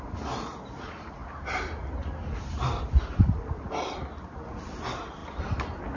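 A man breathing hard from exertion during repeated one-arm dumbbell snatches: faint, forceful breaths roughly once a second, with a couple of dull low thumps.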